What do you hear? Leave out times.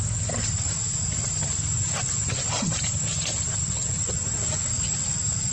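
Steady high-pitched drone of insects.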